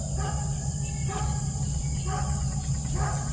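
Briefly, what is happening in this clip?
Mixed farm poultry calling.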